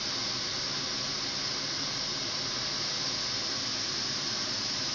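Portobello mushroom caps sizzling in oil on a flat-top griddle: a steady hiss over a low hum, with a brief knock near the end.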